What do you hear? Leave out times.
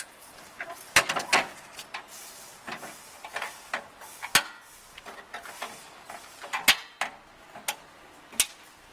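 Aluminium fold-out tailgate bench being unfolded and set up: a string of sharp metal clanks and clicks as its frame swings out and its leg is set in place.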